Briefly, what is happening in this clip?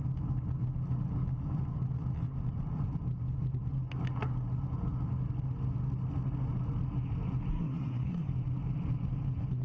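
Strong wind rushing over the microphone of a bicycle racing at speed, a loud steady rumble with a constant low hum, broken by a few brief sharp clicks.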